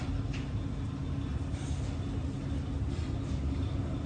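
Steady low machine rumble, with a single sharp knock just before the end.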